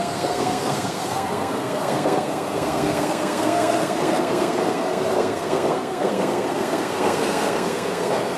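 Keihan 7200 series electric train (7201 formation) pulling along the platform, its VVVF inverter whining and rising slightly in pitch over the running noise, with wheels clacking over rail joints as the cars go by.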